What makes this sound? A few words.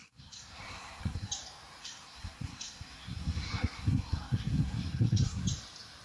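birds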